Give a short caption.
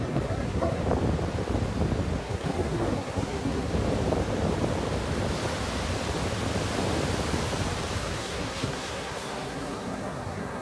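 Ocean surf washing onto a sandy beach, a steady rush, with wind buffeting the microphone.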